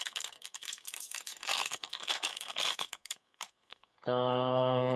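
Foil booster pack wrapper crinkling and tearing as it is pulled open, dense crackling for about three seconds. Near the end, a louder steady low hum holds for about a second.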